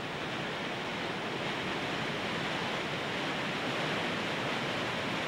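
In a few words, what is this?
ambient noise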